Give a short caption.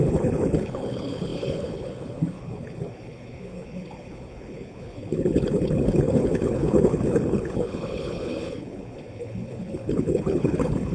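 A scuba diver breathing through a regulator, heard underwater through the camera housing.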